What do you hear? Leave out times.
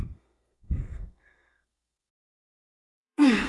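A woman breathing hard from exertion: about nine forceful exhalations and gasps at irregular intervals. Two of them carry a short strained grunt of voice.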